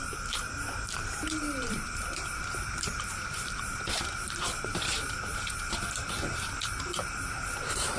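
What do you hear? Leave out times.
Close-miked eating sounds: chewing with frequent short mouth clicks and smacks, and fingers mixing rice against a steel plate. A steady faint high whine runs underneath.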